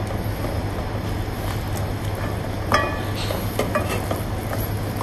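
Wooden spatula stirring flour into hot melted butter and water in a stainless steel saucepan, the first mixing of a choux pastry dough: quiet soft scraping, with one sharp knock of the spatula against the pan about two and a half seconds in and a few light ticks after it, over a steady low hum.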